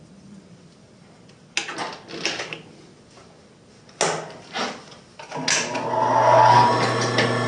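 A few clicks as a bobbin is pushed onto an industrial sewing machine's bobbin winder spindle and the winder is snapped into the wind position. Then a steady mechanical whir with a low hum sets in about five and a half seconds in and jumps louder near the end as the machine runs and drives the winder. The winder has just been cleaned of gummed-up oil and re-oiled after seizing up.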